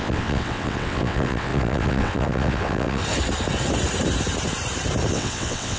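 Wind buffeting the microphone of a camera carried on a moving bicycle, a continuous gusty rumble over road and traffic noise.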